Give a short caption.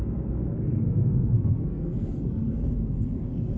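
Steady low rumble of road and engine noise inside a moving car's cabin.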